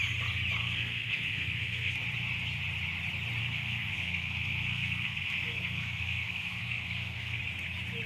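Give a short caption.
A large flock of young broiler chickens peeping and cheeping without a break, many birds at once, over a low steady hum.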